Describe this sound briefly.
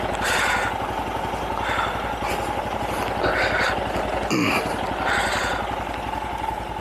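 Single-cylinder motorcycle engine idling steadily while it warms up after a cold start. A few short, louder sounds come over it.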